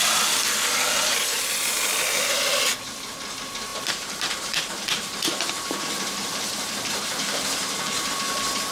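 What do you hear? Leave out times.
Large motor-driven grinding wheel turning with a steady hum.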